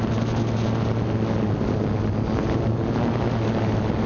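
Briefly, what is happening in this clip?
Small multirotor drone's electric motors and propellers running steadily in flight, a loud, even buzzing hum whose pitch shifts slightly now and then.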